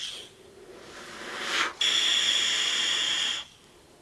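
Airflow hissing through a Wotofo Flow sub-ohm vape tank as it is drawn on, with a faint whistle. The first draw tails off about half a second in, a short breath rises just before second two, and a second steady draw follows and stops shortly before the end.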